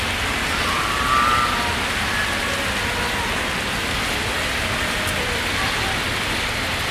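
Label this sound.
outdoor ambience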